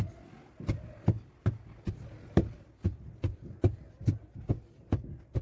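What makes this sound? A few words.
digging bar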